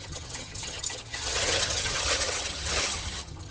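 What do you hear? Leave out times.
Scraping and rustling from handling rice cooker parts, in long uneven swells.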